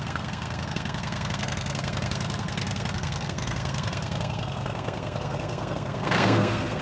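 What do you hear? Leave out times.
Harley-Davidson Street Bob's air-cooled V-twin idling steadily through Vance & Hines Short Shots exhaust pipes.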